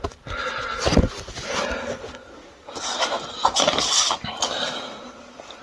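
A man's heavy, panting breaths after the strain of bending a steel bolt by hand, in drawn-out bursts about a second long. A single sharp knock sounds about a second in.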